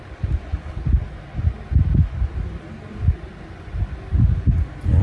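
Handling noise: irregular low thumps and rustling from hands moving close to the microphone.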